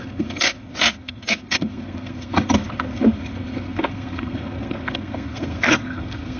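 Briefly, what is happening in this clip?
Tools and metal parts clicking and knocking against a stripped-down small-block Chevy engine block.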